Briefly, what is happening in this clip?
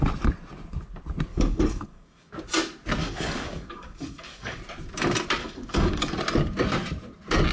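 Irregular knocks and thunks as a top-loading VCR and the boxes around it are shifted and pulled off a metal wire shelf.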